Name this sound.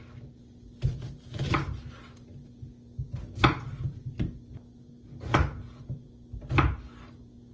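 knife chopping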